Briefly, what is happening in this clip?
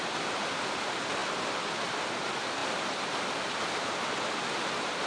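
Wide, low waterfall and the rapids below it pouring over smooth tuff bedrock: a steady, even rush of water.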